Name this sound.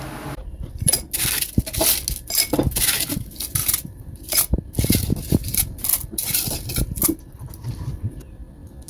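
ice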